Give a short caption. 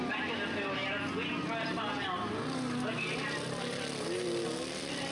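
Grasstrack sidecar outfits racing round the track, several engines revving up and down through the bends and straights.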